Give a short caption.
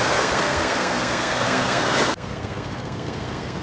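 Outboard motor of a small fishing raft running steadily over the water, under a rush of wind and water noise.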